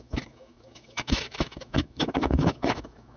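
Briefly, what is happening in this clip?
Scattered light clicks and taps of a small metal plate and washer being handled on a hardboard lever that pivots on a wire.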